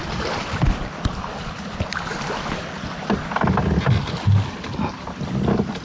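Water lapping against the hull of a small aluminium Triton 1446 crappie boat, with a scatter of short knocks and a low thump about four seconds in, and light wind on the microphone.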